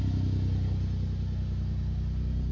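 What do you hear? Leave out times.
Smart Roadster's 0.7-litre turbocharged three-cylinder engine idling steadily while warming up after a cold start.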